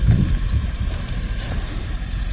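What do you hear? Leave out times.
Low rumble and irregular knocks from a Yangwang U8 electric SUV crawling over off-road course obstacles under hill descent control, heard inside the cabin with no engine note.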